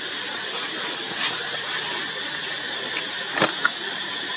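Steady high-pitched hiss of forest background sound, with a short click about one and a half seconds in and two sharper clicks in quick succession near the end.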